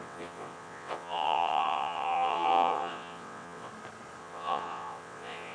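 Indistinct voices talking at a distance, with two short clicks, one at the start and one about a second in.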